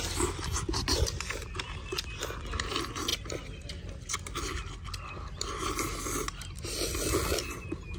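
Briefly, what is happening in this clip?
Close-up eating sounds: repeated slurps of noodles and soup, chewing of chicken, and light clicks of chopsticks and spoon on bowls, over a steady low rumble.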